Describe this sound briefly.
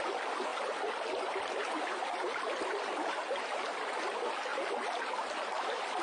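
Gentle forest stream flowing steadily: an even rush of running water with small irregular splashes and gurgles.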